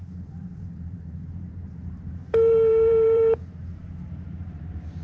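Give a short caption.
Telephone ringback tone on an outgoing call.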